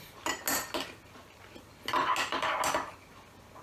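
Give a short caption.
Metal spoon clinking and scraping against tableware.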